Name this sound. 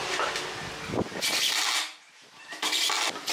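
impact driver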